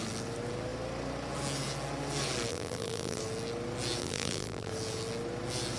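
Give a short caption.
Bluebird SG13GT stump grinder's 13 hp petrol engine running hard while its cutting wheel grinds into a tree stump. Its pitch wavers up and down as the wheel takes the load, with repeated gritty, hissing bursts of the teeth chewing through the wood and throwing chips.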